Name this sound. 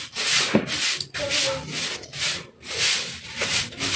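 hand rubbing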